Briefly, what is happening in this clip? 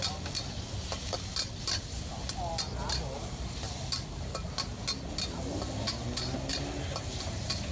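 A metal spatula scraping and clacking quickly against a wok as rice sizzles over a gas flame.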